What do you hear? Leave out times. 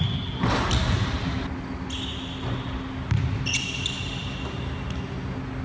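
Basketball dribbled on a hardwood gym floor, echoing in the large hall.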